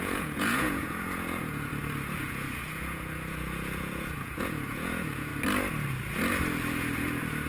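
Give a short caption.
Honda CRF450R's single-cylinder four-stroke engine running under way, its pitch rising and falling with the throttle.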